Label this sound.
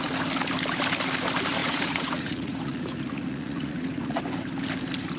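gold pan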